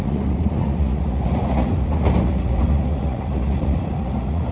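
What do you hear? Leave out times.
Interior running noise of a JR 113-series electric train at speed: a steady rumble of wheels on rail with a few faint clicks.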